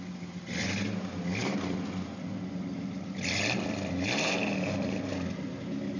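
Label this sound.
car engine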